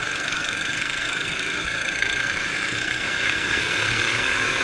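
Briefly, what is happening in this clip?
Sodi RX7 rental kart's engine running at racing speed, heard onboard.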